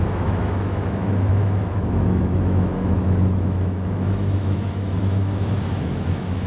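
Steady low rumble of a car heard from inside the cabin: engine hum and road noise.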